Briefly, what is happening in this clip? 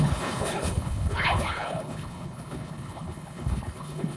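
Children shouting and squealing while bouncing on a backyard trampoline, with scattered dull thuds from the jumps.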